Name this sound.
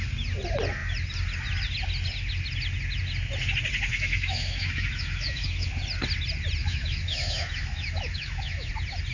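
partridge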